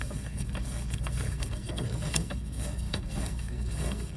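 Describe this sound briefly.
Small handling clicks and rustles from threading a thermal-transfer ribbon around the spindles and printhead of a Zebra ZT410 label printer.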